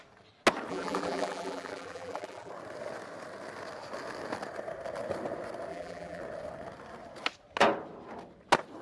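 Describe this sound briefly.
Skateboard wheels rolling on concrete, broken by about a dozen sharp clacks and cracks of the board hitting the ground.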